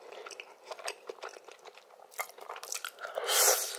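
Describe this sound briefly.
Close-miked eating sounds of spicy Korean ramen noodles: a steady run of wet chewing clicks.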